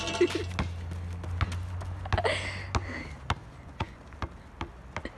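A series of sharp taps on the asphalt court, irregular at first, then growing fainter and coming closer together. A low steady hum runs underneath and stops about two and a half seconds in.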